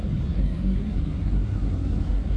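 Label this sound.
car engine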